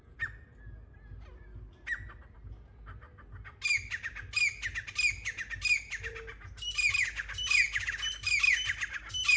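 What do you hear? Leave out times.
Grey francolin (grey partridge) calling.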